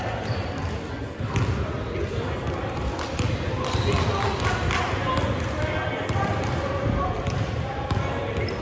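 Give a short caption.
Overlapping voices echo in a gymnasium as coaches and players talk in huddles, with a basketball thudding now and then on the hardwood floor. Two short, high whistle blasts sound.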